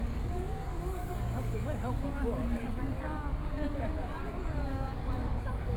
Arts Park - Taipei EXPO Park - Walking through the park
Walking through the park, Environmental sounds, Traffic Sound, Aircraft flying through, Tourist, Clammy cloudy, Binaural recordings, Zoom H4n+ Soundman OKM II